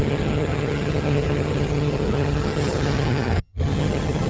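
Steady low droning hum from a train standing at the station platform, its locomotive or power car running. It cuts out for a split second about three and a half seconds in, then carries on unchanged.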